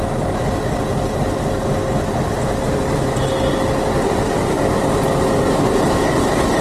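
YDM-4 meter gauge diesel locomotive idling steadily at a standstill, a low engine rumble with a faint steady tone above it, growing slightly louder near the end.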